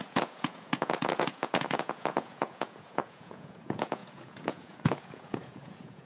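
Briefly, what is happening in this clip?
Fireworks going off overhead.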